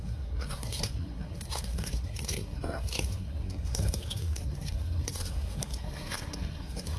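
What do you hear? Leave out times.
Sulcata tortoises biting and crunching chopped green stems and leaves: an irregular run of short, crisp crunches from several animals feeding at once.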